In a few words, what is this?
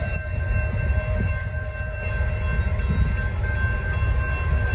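crossing bell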